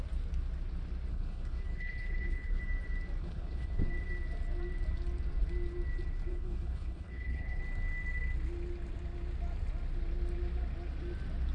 Florac, Place Boyer
The fountain, a truck passing by.